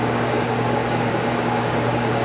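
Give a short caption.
Steady room hum: a constant low electrical or mechanical drone with a hiss over it, unchanging throughout.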